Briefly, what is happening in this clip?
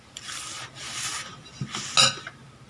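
A few sharp clicks or clinks of small hard objects.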